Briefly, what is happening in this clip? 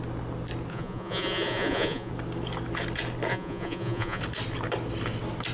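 Close-miked chewing of a mouthful of ramen noodles and vegetables, with many short wet mouth clicks and smacks.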